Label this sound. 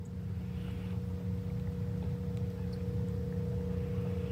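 motor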